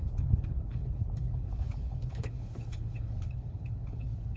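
Steady low rumble of a car moving slowly, heard from inside the cabin, with a few faint clicks over it.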